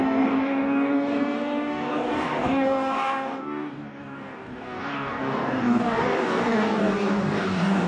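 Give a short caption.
BMW rally car's engine at high revs on a tarmac stage, its pitch climbing and dropping again and again with gear changes and lifts for the corners.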